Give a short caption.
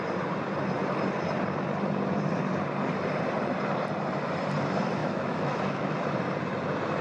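Mil Mi-26 heavy-lift helicopter flying low overhead, its eight-blade main rotor and twin turboshaft engines making a loud, steady noise.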